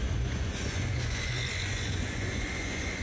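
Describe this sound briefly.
Street traffic noise: a steady low rumble of passing cars.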